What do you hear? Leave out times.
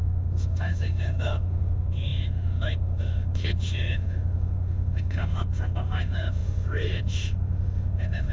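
Steady low rumble of road and engine noise inside a moving car's cabin, with a man talking over it.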